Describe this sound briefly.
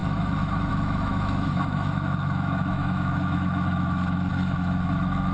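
Motorcycle engine running under way, heard from on board the bike, with a steady drone whose pitch rises and falls gently with the revs.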